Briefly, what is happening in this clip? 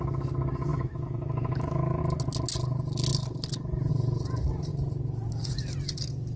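A steady low mechanical hum, engine-like, with scattered sharp clicks and knocks.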